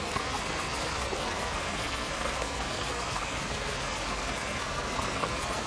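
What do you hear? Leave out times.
Steady pattering and rushing of water falling onto a pool's surface, even and unbroken.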